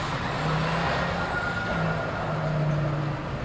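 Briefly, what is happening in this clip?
Heavy truck tractor units driving past one after another. A diesel engine and tyre noise swell and fade as one truck passes.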